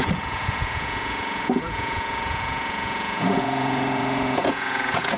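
Homemade hydraulic log splitter running with a steady hum, with sharp cracks and knocks of wood splitting and split pieces being handled, four times. For about a second past the middle a deeper, steady drone joins in.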